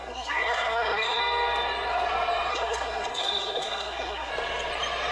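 Basketball game on a gym court: a ball bouncing, with short squeaks. A steady tone with many overtones sounds for nearly two seconds about half a second in.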